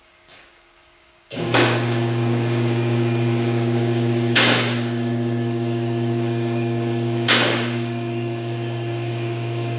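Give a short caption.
Two-post 9,000-pound car lift raising a loaded vehicle.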